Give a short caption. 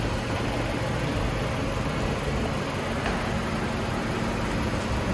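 Steady background hum and hiss.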